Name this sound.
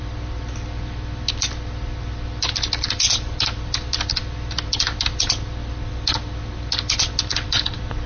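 keyboard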